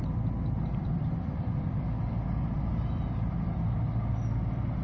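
Steady outdoor ambience: a continuous low rumble with a thin, high-pitched insect drone held steady over it.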